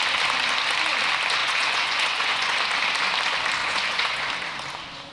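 Audience applauding, a dense clapping that starts all at once and fades away near the end.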